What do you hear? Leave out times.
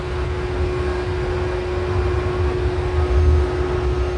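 Light-rail train heard from inside the car while it runs: a steady low rumble with a constant hum over it.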